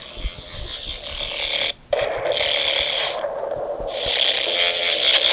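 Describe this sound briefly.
A video's added soundtrack played back through a computer speaker and picked up by a microphone held up to it, with the poor, thin sound of speaker-to-mic re-recording.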